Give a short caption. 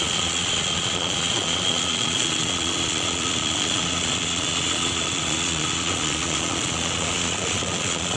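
A moving motor vehicle's engine and road noise, heard from its open back. The noise is loud and steady, with a high whine that runs throughout. A lower engine hum swells in and out several times.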